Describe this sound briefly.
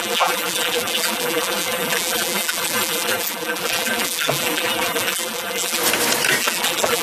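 Irregular metallic clicks, taps and scrapes of hand tools and stiff wire being worked into a metal electrical meter base.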